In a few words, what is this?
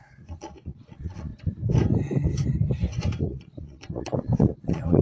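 voice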